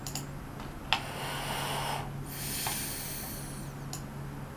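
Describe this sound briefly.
Computer mouse clicking several times at irregular intervals over a faint steady hum.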